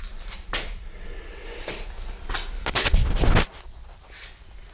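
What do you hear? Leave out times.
Scattered light clicks and rustles of handling noise in a small room.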